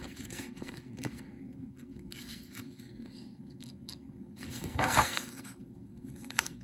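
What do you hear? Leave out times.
Paper pages of a spiral-bound book being turned by hand: two quick swishes.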